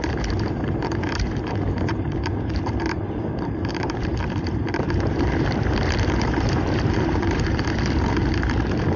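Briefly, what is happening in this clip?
Wind buffeting the microphone and tyres rolling on asphalt as a road bicycle rides at speed: a steady, even low rumble.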